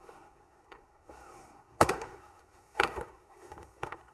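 Plastic trunk trim of a Porsche 981 Cayman being handled and lifted out. Several sharp knocks and clicks as the clip-on panel comes free and bumps the surrounding trim, the loudest about two seconds in.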